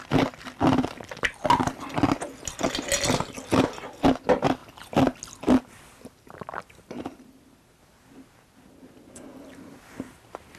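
Close-miked drinking: a person gulping a drink from a glass mug in quick swallows, a loud gulp every half second or so, stopping about five and a half seconds in. After that only a few faint clicks.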